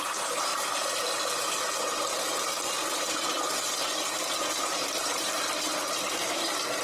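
Kitchen tap running steadily into a metal cooking pot in a stainless-steel sink, filling it with fresh water.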